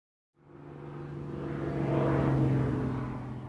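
Silence for about a second, then an airplane engine humming: a steady low drone that fades in, swells to its loudest about two and a half seconds in and eases off a little.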